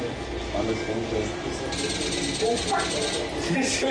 Ackerstraße, Mitte, Berlin, Deutschland - Ackerstraße, Berlin - LAN party in a youth centre
Ackerstraße, Berlin - LAN party in a youth centre. The teenagers play a game called 'Battlefield 1942'. Still open in 2006, the youth centre is closed by now.
[I used an MD recorder with binaural microphones Soundman OKM II AVPOP A3]